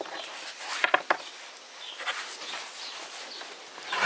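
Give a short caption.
A long thin wooden rolling pin rolling noodle dough on a floured wooden board: soft swishes that come and go with each stroke, and now and then a sharp click of the pin on the board.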